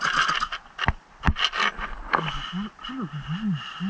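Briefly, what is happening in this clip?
A few sharp knocks of a nail ring and other metal finds dropping into a hard plastic basket floating on the water, with water sloshing and gurgling around it.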